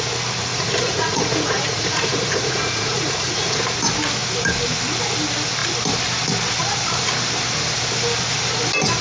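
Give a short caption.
A metal utensil clinking against a stainless steel pot while stirring pasta: scattered light clicks.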